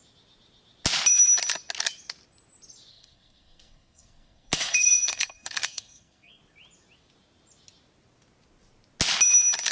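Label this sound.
rifle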